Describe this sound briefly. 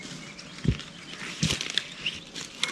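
Footsteps through forest undergrowth and dry deadwood crackling and snapping as an armful of branches is carried.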